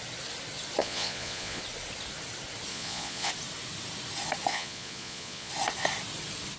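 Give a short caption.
Knife chopping on a wooden board.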